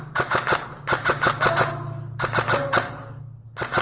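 Airsoft gun firing on full auto in about five short bursts of rapid clicking shots, each burst under a second long.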